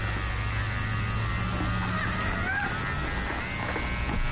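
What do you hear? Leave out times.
Small battery bullet vibrator buzzing with a faint, steady low hum while held against a cat's face.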